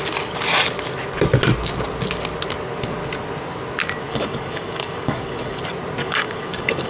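Paper rustling and the knocks and clicks of plastic craft punches and paper being handled on a cutting mat, with a short cluster of sharp knocks about one and a half seconds in and a few light single clicks after.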